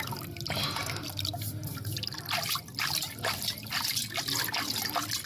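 Water dripping and trickling off the edge of a tilted metal pan into a steel bowl below, as irregular drops landing in quick succession.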